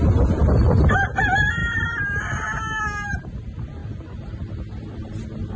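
A rooster crowing once, a single crow lasting about two seconds, after about a second of loud low noise.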